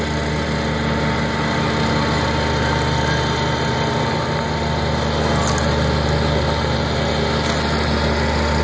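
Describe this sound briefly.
Heavy construction machinery running.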